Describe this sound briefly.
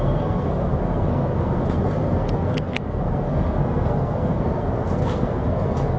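Inside a Toei 5500 series train car.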